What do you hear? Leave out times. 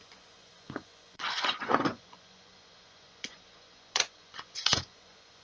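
Handling noises from crafting: a scatter of light clicks and taps.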